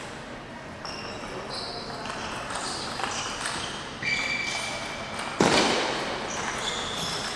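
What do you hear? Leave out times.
Table tennis ball bouncing and being hit: scattered short, pitched pinging taps.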